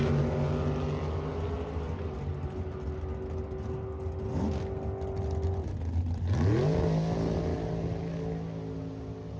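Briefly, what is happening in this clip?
Drag race car engines.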